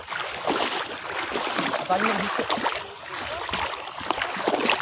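Footsteps splashing through shallow water on a flooded path, with wet grass brushing past: an irregular run of splashes and swishes.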